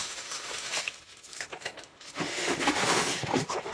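Plastic wrapping crinkling and rustling as it is gripped and handled, with a quieter pause around the middle.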